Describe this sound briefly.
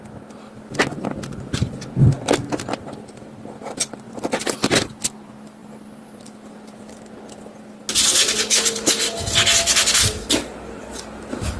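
Handling of small PVC plastic parts against a cutting mat: scattered light clicks and taps.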